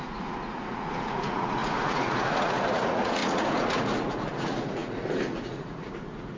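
Irish Rail diesel-hauled cement train approaching, its engine running under a rumble of wheels with a run of sharp clicks from the wheels crossing rail joints and points. The rumble swells to its loudest about halfway through, then eases off.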